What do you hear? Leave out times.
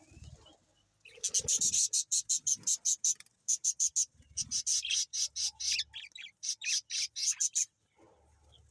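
Budgerigar chicks calling.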